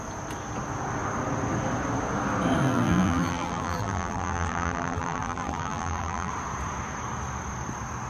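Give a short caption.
Insects trilling in one steady, high, unbroken tone.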